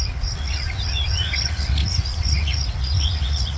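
Field ambience: an insect chirping in an even rhythm of about three pulses a second, with birds chirping now and then, over a steady low rumble.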